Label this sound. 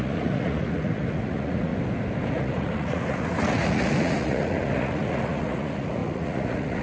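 ocean waves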